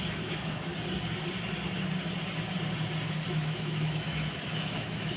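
Bathtub faucet running steadily into a plastic bucket, filling it with water: a continuous rushing noise with a low hum underneath.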